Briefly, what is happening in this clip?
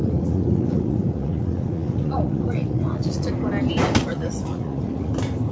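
Steady low rumble of greenhouse ventilation. Over it come light knocks and rustles as a woven twig basket is picked up and set down on a wooden board.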